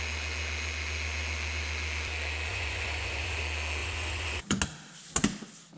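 Flex XC3401 forced-rotation dual-action polisher running steadily on a truck bumper with finishing polish, then cutting off abruptly about four and a half seconds in. A few knocks and handling sounds follow.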